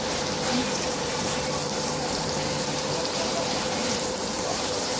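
Chicken pieces in a thick chili glaze sizzling in a frying pan as a steady hiss, with a faint steady hum underneath.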